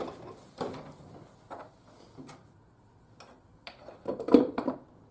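Knocks and clatter of a motorcycle rear wheel, its axle and metal spacers being handled and fitted at the hub: a sharp knock at the start, a few single knocks, then a quick cluster of knocks about three and a half to four and a half seconds in.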